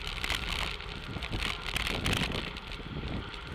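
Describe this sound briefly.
Wind buffeting the microphone of a camera riding in a bunch of racing bicycles, over a steady rumble of tyres on the road.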